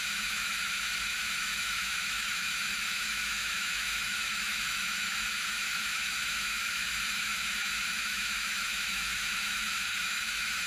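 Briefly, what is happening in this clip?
Engine and propeller noise of a Diamond DA-40 NG (Austro AE300 turbo-diesel) heard inside the cabin in steady flight: a loud, unchanging drone with several steady tones.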